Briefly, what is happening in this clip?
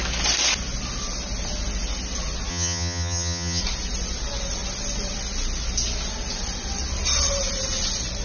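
Kitchen food-preparation sounds: several bursts of hissing rustle.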